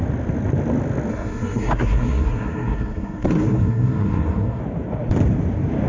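Colour aerial firework shells bursting overhead: three loud, sharp bangs roughly one and a half to two seconds apart, each followed by a short rumble, over a steady low rumble.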